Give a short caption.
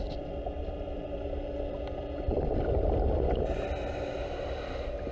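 A diver's breathing regulator heard underwater.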